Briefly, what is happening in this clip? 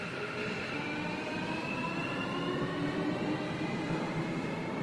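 Toshiba PMSM traction motors and VVVF inverter of a JR Kyushu 305 series electric train, heard from inside the motor car. The whine rises in several parallel tones as the train accelerates, over the rumble of the wheels on the rails.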